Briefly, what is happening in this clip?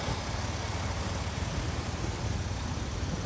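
Steady low rumble of city road traffic, cars and trams.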